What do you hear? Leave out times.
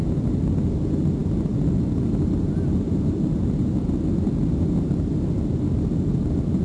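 Boeing 737 cabin noise during the climb after takeoff: the steady, low roar of the jet engines and the air rushing past the fuselage, heard from a seat over the wing.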